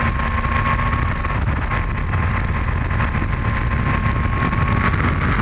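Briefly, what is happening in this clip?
Yamaha MT-10's crossplane inline-four engine and wind rush on a circuit lap.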